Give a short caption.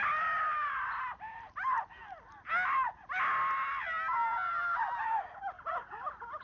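A high-pitched voice screaming and wailing in long, bending cries, with short gaps between them.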